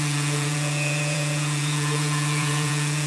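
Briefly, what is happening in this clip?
Menzer random orbital sander running steadily with an 80-grit Smirdex mesh disc, sanding a thick finish coat off a block of solid wood: an even motor hum.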